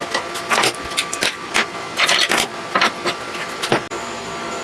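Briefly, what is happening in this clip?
Steel fabrication work.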